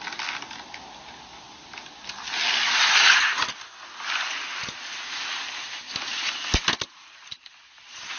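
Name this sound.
handling noise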